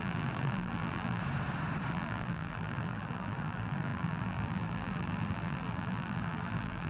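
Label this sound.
aircraft engine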